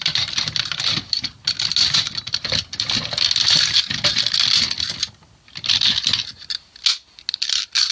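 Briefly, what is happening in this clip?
Hard plastic parts of a DX PatKaiser combining robot toy clicking and rattling in quick runs as hands take it apart and fit the pieces back together.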